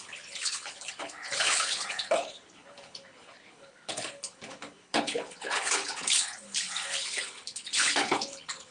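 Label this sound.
water splashing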